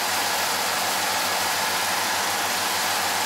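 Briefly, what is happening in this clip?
Yanmar AE447 combine harvester running steadily at work, its diesel engine and cutting and threshing machinery making one unbroken loud drone with a lot of hiss, without change.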